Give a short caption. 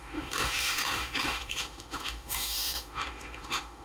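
Close-up eating sounds of a pink jelly candy being bitten and chewed: a few sharp, crunchy mouth noises.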